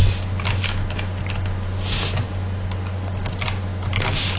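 Computer keyboard typing: a few scattered keystrokes as code is entered, over a steady low electrical hum.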